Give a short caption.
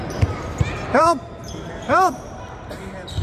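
A basketball bouncing on a hardwood gym floor amid echoing voices in a large hall.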